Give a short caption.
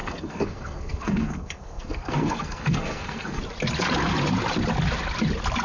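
Water slapping and lapping against the hull of a small boat drifting at sea, in uneven splashes over a steady low rumble.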